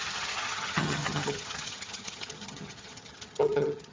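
Thin carrot pancake batter sizzling in a hot, oiled non-stick frying pan as the pan is swirled and set back on the gas burner, the crackle slowly fading. A clunk comes about a second in, and a short, loud knock with a brief ring near the end.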